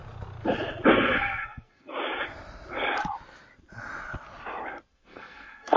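A dirt-bike rider's heavy breathing close to the microphone: four or five breaths about a second apart.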